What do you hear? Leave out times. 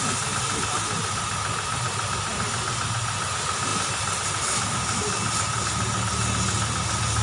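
Engine idling steadily.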